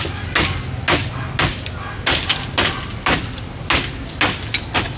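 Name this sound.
tool strikes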